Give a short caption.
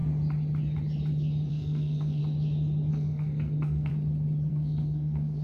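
Peacock (Indian peafowl) pecking grain from a wooden tray: a run of irregular sharp taps of its beak. Small birds chirp faintly in the background over a steady low hum.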